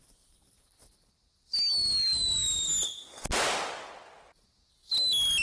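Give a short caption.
A jumbo Whistling Thunder firecracker wrapped in a paper roll going off. After a faint hiss, a shrill whistle falls in pitch and ends in a sharp bang.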